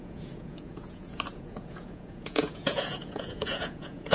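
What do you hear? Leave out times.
Scissors cutting the seal of a cardboard gift box.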